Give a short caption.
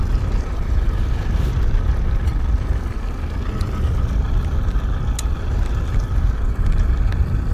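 Steady low rumble aboard a small fishing boat on choppy water, with a faint steady high whine running through it and a few light clicks.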